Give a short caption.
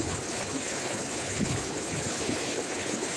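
River water rushing steadily over rocks.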